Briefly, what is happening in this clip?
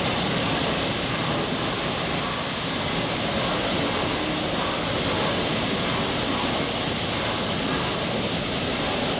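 Steady hiss of escaping steam from the A1 Pacific steam locomotive Tornado as it drifts slowly into the station, holding an even level throughout.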